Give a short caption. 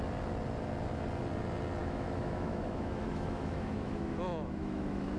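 Kawasaki Z250 motorcycle's parallel-twin engine running under way, heard from the rider's camera with wind rushing over the microphone.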